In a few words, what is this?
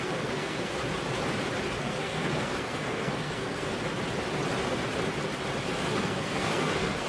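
rain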